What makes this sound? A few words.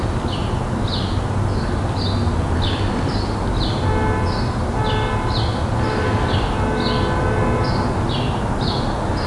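bird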